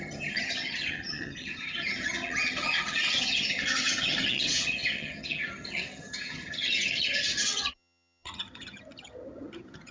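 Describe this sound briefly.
Budgerigars chirping.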